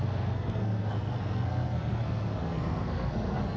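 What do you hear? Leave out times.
Yamaha MT-10 motorcycle's inline-four engine running at road speed with wind noise, its pitch rising and falling as the throttle and gears change through the bends.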